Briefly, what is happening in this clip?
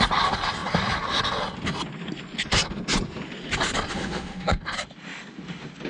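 Handling noises: irregular knocks, scrapes and rustles as the camera is moved and set down.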